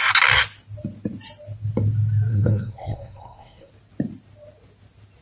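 Marker pen drawing on paper: a short scratchy stroke at the start, then faint squeaks and light taps. A faint steady high whine runs underneath.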